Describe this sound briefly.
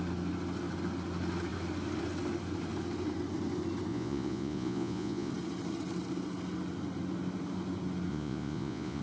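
Kubota DC-70 rice combine harvester's diesel engine and machinery running steadily at a constant level while harvesting.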